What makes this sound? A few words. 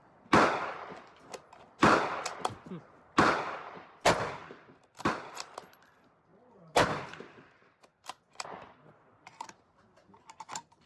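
gunshot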